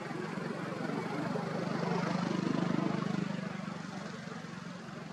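A vehicle engine going past: a low hum over road noise that swells about one and a half to two and a half seconds in and then fades away.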